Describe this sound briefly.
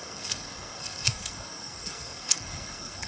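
Whittling knife, made from a boning knife, slicing shavings from an eastern white pine carving: short crisp cuts at irregular intervals, sometimes several in quick succession.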